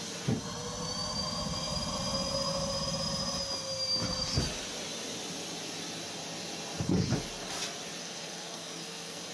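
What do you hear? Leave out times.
Numatic Henry Xtra cylinder vacuum cleaner running steadily while its wand sucks up socks.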